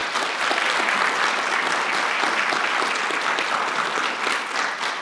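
Congregation applauding: many people clapping together in a dense patter that begins to thin out near the end.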